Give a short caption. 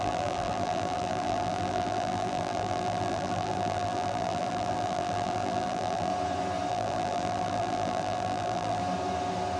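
Jiccoda L1 10-watt blue laser engraver at work inside its fume enclosure, its cooling fans and the enclosure's server exhaust fan running together: a steady whir with one high tone held through it.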